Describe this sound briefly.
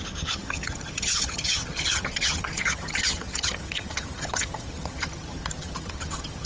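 Shih Tzu crunching and chewing pieces of raw apple: quick runs of crisp, wet crunches in clusters, with a couple of short pauses between mouthfuls.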